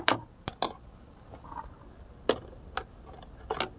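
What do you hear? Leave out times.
Irregular clicks, taps and light scrapes of hard plastic toy kitchen pieces: a plastic spatula working in a toy frying pan and plastic toy food being lifted onto a plastic plate.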